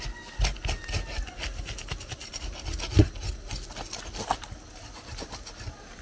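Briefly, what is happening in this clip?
Kitchen knife scraping scales off a croaker fish on a wooden cutting board: quick, repeated rasping strokes.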